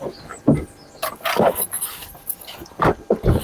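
A few short, faint knocks and rustles as people shuffle and climb through an open rear door into a car's back seat.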